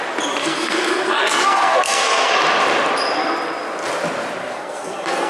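Live ball hockey play on a hardwood gym floor: sticks and the ball knocking on the floor, with players' voices and shouts echoing in the hall; a loud shout stands out about one and a half seconds in.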